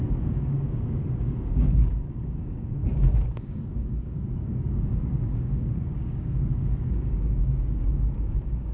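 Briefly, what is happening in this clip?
Steady low rumble of road and engine noise inside a moving car.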